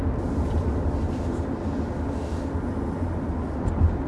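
Car interior road noise while driving: a steady low rumble of tyres and engine, with a small knock or two about four seconds in as the car goes over bumps in an old, uneven road.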